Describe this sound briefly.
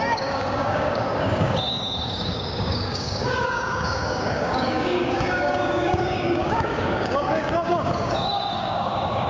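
A basketball game on a hardwood gym floor: the ball bouncing, many short high squeaks, and players' voices, all echoing in a large hall.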